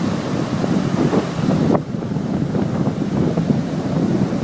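Surf washing and breaking along a shallow beach, with wind buffeting the microphone and one short, louder blast about halfway through.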